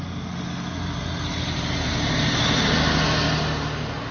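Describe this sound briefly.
Diesel passenger multiple unit running past on the track.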